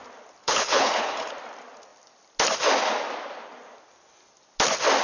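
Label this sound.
gunshot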